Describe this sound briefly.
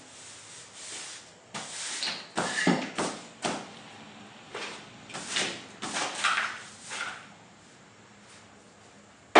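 Workshop clatter: irregular knocks, clanks and scraping as a steel work bench fitted with new casters is handled and rolled across a concrete floor.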